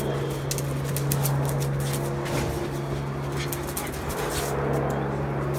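A steady low hum, with scattered light clicks of dogs' claws on a tiled floor as two dogs play.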